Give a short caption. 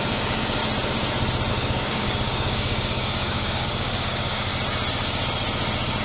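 Large band sawmill running steadily while durian wood is sawn: a constant low drone with a hiss above it.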